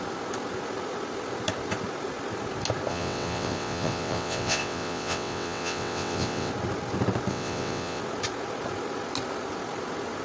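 Steady background hum, with scattered light clicks and taps as a screwdriver and the cord wires are handled at the steam iron's cord terminal.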